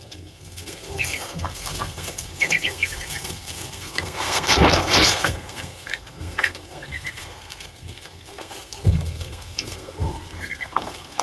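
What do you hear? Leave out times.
Young Muscovy ducks feeding from a bowl of chopped greens: soft pecking and rustling with scattered short, high peeps.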